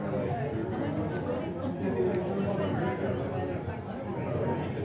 The Joinery, Arran Quay, Dublin, Ireland - The Sunken Hum Broadcast 160 - Crowd Chatter at the Hunters Moon All Dayer- 9 June 2013
Crowd Chatter between acts at the Hunters Moon All Dayer.
County Dublin, Leinster, Republic of Ireland